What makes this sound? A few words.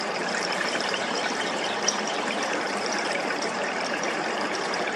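stream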